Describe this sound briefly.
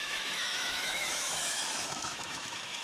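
Scale RC crawler truck with a Bronco body driving: a steady whine from its electric motor and gearbox, the pitch wavering as the throttle changes, over a rushing noise.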